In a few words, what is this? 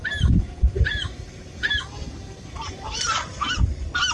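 gull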